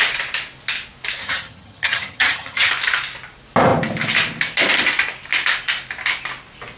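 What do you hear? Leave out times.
Stainless steel heat-treat foil crinkling and crackling in irregular bursts as it is folded and creased around a knife blade.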